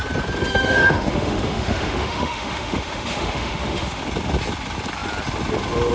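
Diesel engine of an Isuzu light truck idling close by, a steady low rumble.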